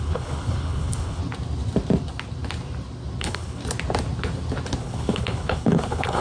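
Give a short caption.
Fingers handling and pressing a thin strip of black leather around a high-heeled shoe's heel.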